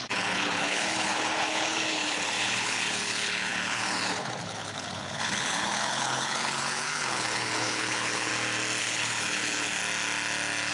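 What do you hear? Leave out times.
Motor vehicle engine running at high revs. Several times the engine pitch drops sharply and climbs straight back, as the throttle is let off and opened again.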